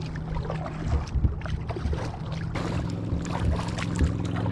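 Kayak paddle strokes: the blades splashing and dripping in the water with small knocks against the hull, over a steady low hum that gains a few higher tones about two and a half seconds in.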